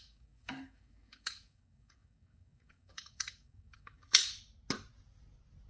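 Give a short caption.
Irregular plastic clicks, snaps and knocks of a toy gel blaster being handled and its parts fitted, with a few louder sharp clacks.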